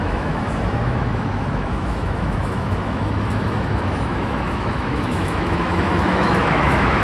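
Road traffic noise from passing vehicles, swelling louder near the end as a vehicle comes closer.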